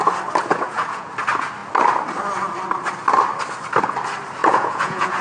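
Tennis rally: a racket strikes the ball with a sharp pop about two seconds in, then twice more, about a second and a half apart. Fainter ticks fall between the strikes.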